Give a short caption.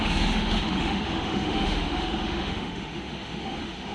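Sonalika DI 750 tractor's diesel engine running steadily as it pulls a trolley loaded with soil over a dirt track.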